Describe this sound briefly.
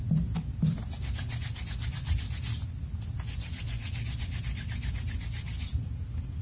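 Hands rolling and rubbing soft simit dough into ropes on a floured wooden board: a soft swishing rub that comes and goes, broken by a few light knocks, over a low steady hum.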